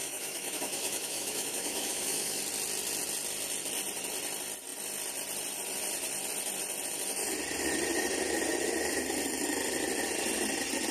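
Electric hand mixer (Tefal Prep'Line) running steadily, its beaters whipping egg whites in a stainless steel bowl. It grows louder about seven and a half seconds in.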